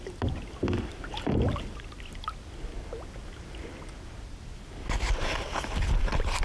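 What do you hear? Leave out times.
Water sloshing and small splashes around a kayak.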